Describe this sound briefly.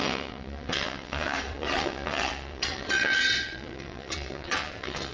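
Metal cutting tools (a cleaver, a knife and a sharpening steel) clinking and clattering against a cutting board.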